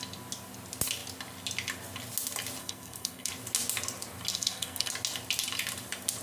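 Mustard seeds crackling and popping in hot oil in a kadhai as they begin to splutter for a tadka (tempering), the pops growing thicker after a couple of seconds.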